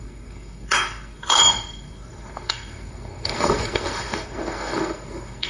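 Small dishware clinking: two ringing clinks about a second and a half and a second in, a light click, then soft rustling for a couple of seconds and one more clink near the end.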